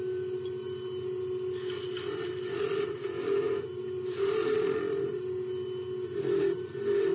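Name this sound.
wood lathe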